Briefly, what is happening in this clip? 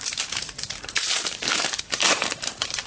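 A trading-card pack's wrapper being torn open and crinkled by hand, in a dense run of crackling rustles.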